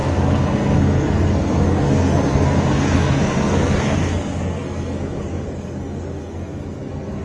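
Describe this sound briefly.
Griffon 12000TD passenger hovercraft running, its ducted propellers and engines giving a loud, steady drone with a deep hum.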